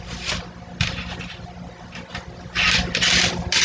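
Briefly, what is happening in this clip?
Hands rustling and scraping yarn and a knitted piece against a wooden knitting loom in several short bursts.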